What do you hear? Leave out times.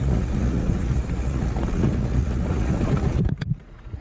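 Wind buffeting the camera's microphone as a mountain bike rolls over dry gravel and rock, with tyre crunch and frame rattle.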